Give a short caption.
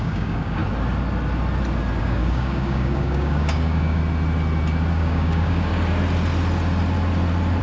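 Tractor diesel engine running steadily.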